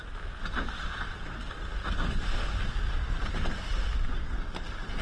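Water rushing and splashing along the hulls of a Hobie 16 catamaran sailing fast through chop, with wind buffeting the microphone. Several short slaps of spray stand out from the steady rush.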